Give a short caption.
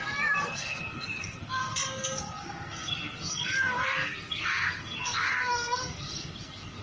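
A kitten meowing now and then, with birds chirping and calling throughout.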